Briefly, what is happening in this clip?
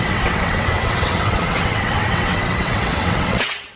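A steady hiss of background noise.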